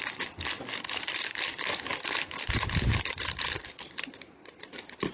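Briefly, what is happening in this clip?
Foil sachet of powdered milk crinkling as it is handled and squeezed open over a bowl.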